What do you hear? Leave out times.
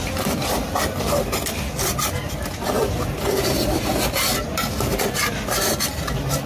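Metal spoon stirring and scraping inside an aluminium saucepan, a run of short scrapes and clinks.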